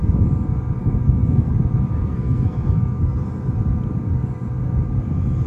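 A motor running steadily with a constant hum, over a low, uneven rumble.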